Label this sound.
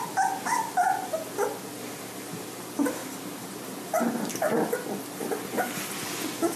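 puppy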